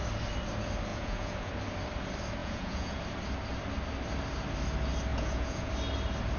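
Quick, continuous rubbing strokes across the writing board's surface as the handwritten working is wiped off.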